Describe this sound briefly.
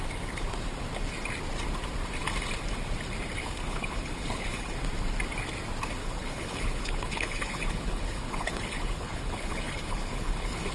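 A kayak being paddled on calm creek water: soft, recurring paddle dips and drips over a faint steady hiss.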